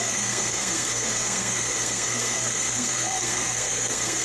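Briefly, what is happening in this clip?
KitchenAid tilt-head stand mixer running steadily, its beater turning thick chocolate cake batter in a glass bowl. A few sharp clicks sound over the motor hum.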